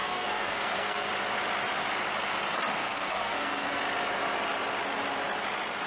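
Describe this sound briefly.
An engine running steadily.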